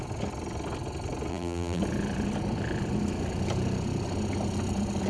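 Small Yamaha outboard motor running at low revs, close to stalling, with a steady low hum.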